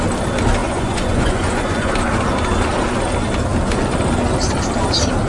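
Steady engine and road noise inside a motorhome's cab while it drives along a highway.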